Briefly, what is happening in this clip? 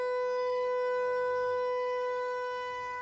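Federal Signal Eclipse 8 outdoor warning siren sounding a steady alert tone on one unchanging pitch.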